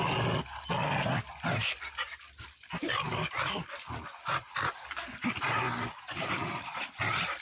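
Dogs making short, irregular vocal sounds while they jostle and mouth at one another in rough play.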